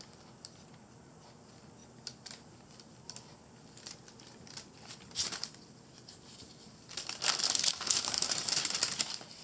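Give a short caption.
Paper crinkling and rustling as it is handled, with scattered light crackles and taps.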